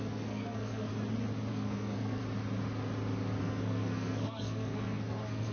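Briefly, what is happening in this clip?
A fire engine's motor running steadily at pumping speed to feed a hose line.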